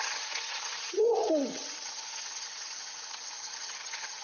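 Food sizzling steadily in hot oil in a pan. About a second in comes a short, loud voice-like cry that glides up and then down.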